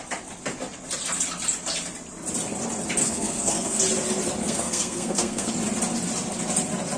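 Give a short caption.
Liquid bubbling and splashing in a steel pot on a gas stove, with scattered clicks and taps.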